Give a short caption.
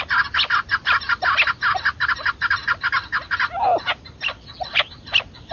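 Chukar partridges calling.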